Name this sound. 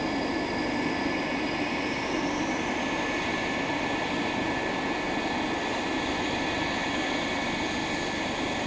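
jet engine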